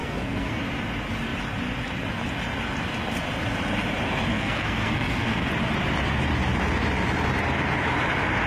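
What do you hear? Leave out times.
Road traffic noise.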